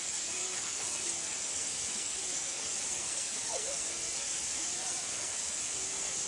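Mantayupan Falls, a tall waterfall, rushing with a steady hiss. Faint distant voices come and go underneath.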